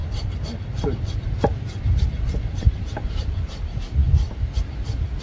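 A hand rasp filing an elephant's toenail in a quick, even run of short scraping strokes during foot-care trimming.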